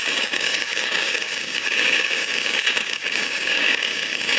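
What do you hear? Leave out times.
Stick (shielded metal arc) welding: the electrode's arc crackling and sizzling steadily as a bead is run on steel.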